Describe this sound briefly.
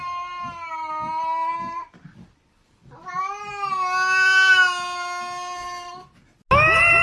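Cats meowing.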